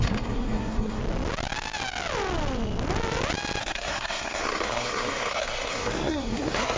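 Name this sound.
drone motors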